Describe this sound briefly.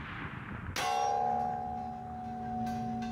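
A single .338 Lapua rifle shot as a sharp crack.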